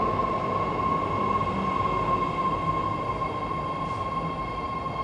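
A nine-car BART Fleet of the Future subway train pulling into the platform and slowing, its wheels and running gear rumbling over a steady high whine, the noise easing gradually as it comes to a stop.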